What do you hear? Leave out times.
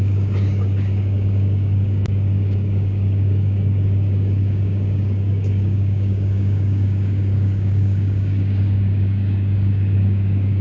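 Cabin drone of an ATR 72-500 turboprop in flight: its Pratt & Whitney PW127 engines and six-bladed propellers make a loud, steady low hum with an even rumble beneath.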